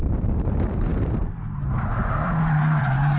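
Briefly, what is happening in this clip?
Nissan Skyline R34 drift car's engine revving up and down with its tyres squealing as it drifts.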